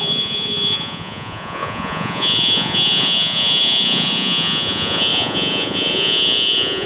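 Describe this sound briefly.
Street traffic noise with high-pitched vehicle horns sounding.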